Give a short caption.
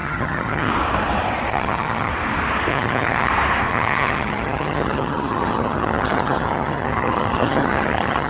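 Steady rumble of road traffic.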